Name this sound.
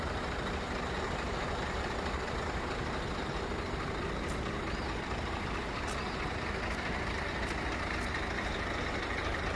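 truck engine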